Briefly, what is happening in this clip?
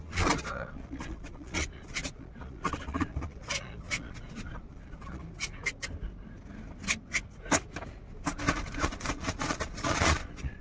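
Crusts being cut off slices of bread: an irregular run of short scrapes and taps.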